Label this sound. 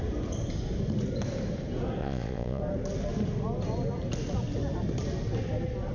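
badminton racket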